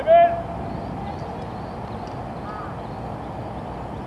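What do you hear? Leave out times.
A recurve bow shot.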